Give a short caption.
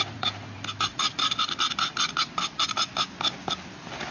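Large knife cutting and chopping through crisp roasted chicken.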